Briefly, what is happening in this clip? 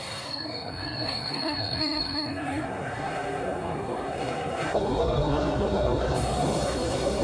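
NJ Transit passenger cars rolling past, their wheels squealing on curved track in two short stretches.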